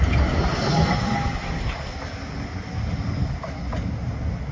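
Bombardier Flexity 2 tram passing close by and running away along the track, a high whine fading as it draws off over low rumble. Wind buffets the microphone.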